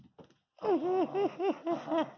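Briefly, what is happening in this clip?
A dog whimpering in quick runs of short rising-and-falling cries, with a rougher, growly stretch in between, as it struggles to pull down a toy stuck out of reach.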